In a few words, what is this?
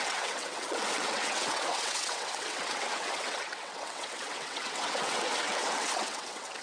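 waves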